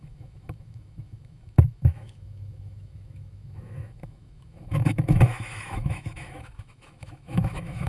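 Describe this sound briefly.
Handling noise from a camera being lifted out of the water and held.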